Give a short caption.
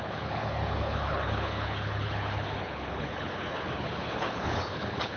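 Tatra 815 truck's diesel engine pulling under load while towing an articulated bus, its note rising and falling, with tyre and road noise.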